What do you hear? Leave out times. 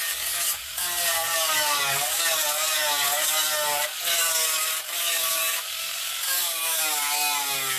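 Angle grinder grinding and cutting sheet steel on a car's rusted sill and a loose steel panel. Its whine wavers up and down in pitch as it is pressed into the metal, with a few short breaks where it is lifted off.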